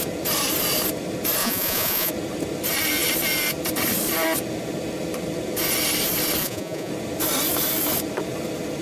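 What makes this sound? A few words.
cordless drill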